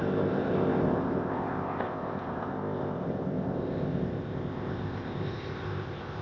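Piston engines of three propeller warplanes flying overhead in formation: a steady drone that is loudest about a second in, then slowly fades as they pass.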